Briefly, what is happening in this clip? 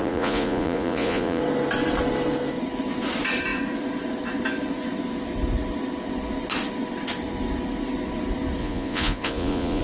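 Stick (arc) welding on square steel tubing: a steady electrical hum, with the arc crackling and spitting in two longer runs and sharp clicks and taps between them.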